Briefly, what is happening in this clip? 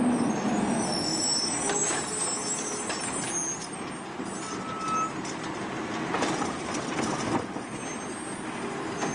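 Heil Python automated side-loader garbage truck working a stop: its diesel engine runs and revs while the hydraulic arm grabs, lifts and dumps a recycling cart. Repeated sharp clanks and bangs, short high squeaks, and air brake hisses.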